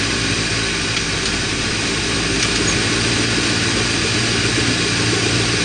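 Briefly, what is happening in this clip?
Car engine with no exhaust system running steadily at low revs, a constant low drone heard from inside the cabin.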